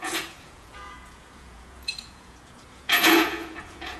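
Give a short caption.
Metallic clanking and scraping as a Lancashire and Yorkshire 0-6-0 saddle tank locomotive is unloaded down the rails of a low-loader trailer's ramp, in three short loud bursts.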